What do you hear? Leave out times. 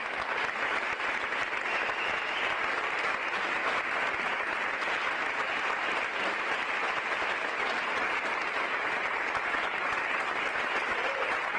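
Audience applauding without a break, a long, steady ovation.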